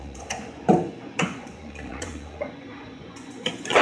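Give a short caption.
HTC20 CNC spring coiler with a looping station running, forming 0.025-inch stainless steel wire into side-loop extension springs: a steady hum under rapid mechanical clicking and clatter.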